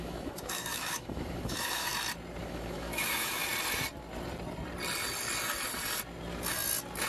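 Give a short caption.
An 8-inch bench grinder running.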